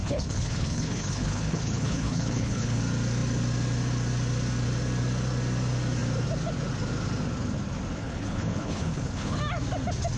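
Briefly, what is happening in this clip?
Engine of an open off-road buggy running while it drives along a dirt track. The low engine note holds steady and eases off and picks up again a few times.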